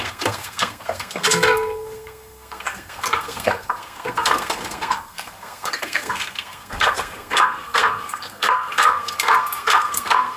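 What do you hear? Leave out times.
Hydraulic workshop engine crane being pumped by hand to raise a hoisted car engine.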